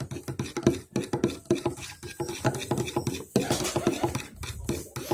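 A metal utensil stirring a thick milky nectar mixture in a plastic bowl, with quick, irregular clicks and scrapes as it knocks against the bowl.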